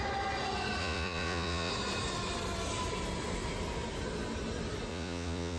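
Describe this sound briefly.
Lastochka (ES2G, Siemens Desiro RUS) electric train pulling into the platform.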